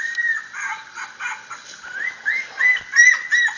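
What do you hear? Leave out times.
Miniature Pinscher puppies whimpering and squealing in many short, high-pitched yips, played through a laptop's speakers.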